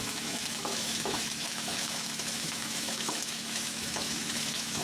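Chopped onion freshly added to hot oil sizzling in a nonstick frying pan, a steady hiss, with small scrapes and ticks from a plastic slotted spatula stirring it.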